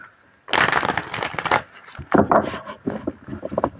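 Tarot cards being handled and shuffled: a dense rustle about a second long, followed by a run of short crackling clicks.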